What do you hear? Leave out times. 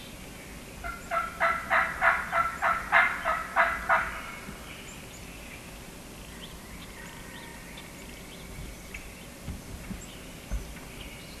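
Wild turkey gobbling.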